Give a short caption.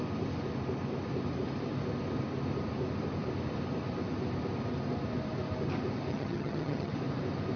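Steady drone of a boat's diesel engine running, heard from aboard, with a low hum.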